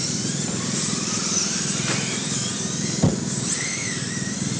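Several radio-controlled race cars on a dirt oval, their motors giving a high-pitched whine that rises and falls in pitch as the cars speed up and slow through the turns. A single sharp knock comes a little past three seconds in.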